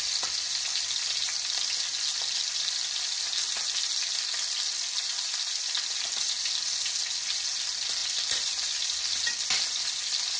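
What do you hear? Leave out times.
Steak frying in hot oil in a pan: a steady sizzle.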